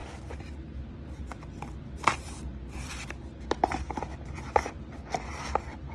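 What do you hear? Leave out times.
Cardboard gift box and its packaging handled close to the microphone.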